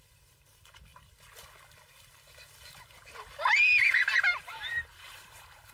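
A single high-pitched cry about three and a half seconds in, about a second long, sweeping up in pitch and then falling with a wavering tail, over faint splashing in shallow muddy water.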